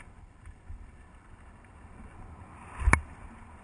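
Mountain bike descending a dirt singletrack: wind rushing over the camera's microphone and the tyres rolling over the dirt, with one sharp clack about three seconds in.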